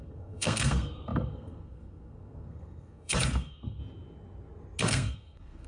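Brad nailer firing three times into a small wooden block, each shot a sharp clack with a brief metallic ring, spaced about two and a half and then two seconds apart; a lighter knock follows the first shot.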